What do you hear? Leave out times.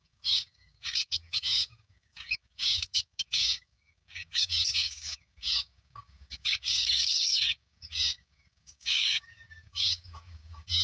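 Long-tailed shrike singing: a long run of short, rapid chattering notes in quick clusters with brief pauses, over a low rumble.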